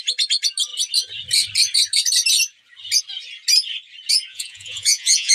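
A flock of lovebirds chattering: many rapid, high-pitched chirps overlapping, dipping briefly about halfway through.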